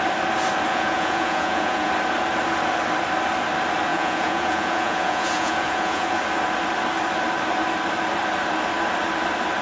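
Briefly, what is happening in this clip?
Cabin sound of a Mitsubishi Fuso Aero Star city bus (2PG-MP38FK): a steady drone with a few held tones that sag slightly in pitch, and faint clicks and rattles.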